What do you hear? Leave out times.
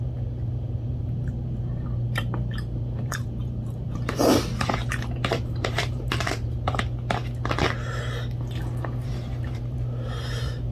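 A person chewing and eating mackerel rice porridge from a metal spoon.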